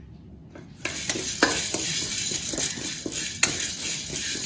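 Wooden spatula stirring chana dal as it dry-roasts in a coated kadai, the dal scraping and rattling against the hot pan. The steady hiss of stirring starts about a second in, with sharp clicks of grains and spatula on the metal scattered through it.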